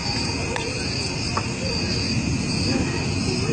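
Steady high-pitched insect chorus, like crickets trilling without a break, with one brief click a little under half a second in.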